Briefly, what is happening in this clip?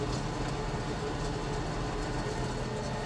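Tractor engine running steadily under PTO load, driving a broadcast seeder, heard from inside the cab.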